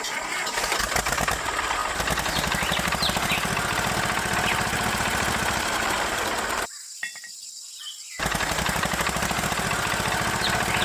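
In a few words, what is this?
tractor engine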